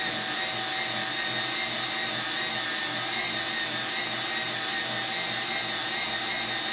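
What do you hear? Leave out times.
Electric stand mixer motor running steadily, a constant whirring hum with a whine on top, as it beats the whipped egg-and-sugar cake batter while flour is spooned in.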